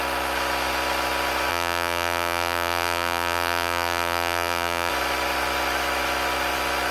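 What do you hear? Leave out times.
AUTOOMMO cordless tire inflator's small electric compressor running steadily, pumping up a flat front motorcycle tire.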